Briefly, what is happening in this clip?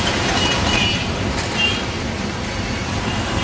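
Busy street traffic on a wet road heard from above: a steady wash of engines and tyres.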